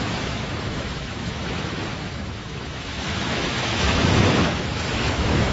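Small waves breaking and washing up a sandy beach: a soft surf hiss that swells to a peak about two-thirds of the way through, then fades.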